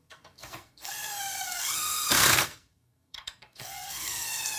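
DeWalt cordless impact driver driving long wood screws into a wooden planter's top rails: twice, the motor whine rises in pitch, then a louder rattling burst as the impact mechanism hammers the screw home and countersinks it. A few small clicks come before the first run.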